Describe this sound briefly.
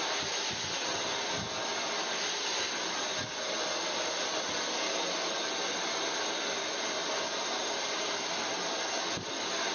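Handheld hair dryer blowing steadily at close range, a loud even rush of air, with a few brief dips in level as it is moved about the hair.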